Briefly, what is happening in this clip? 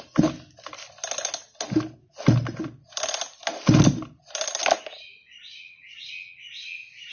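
Spring-assisted recoil starter of a Makita chainsaw pulled repeatedly.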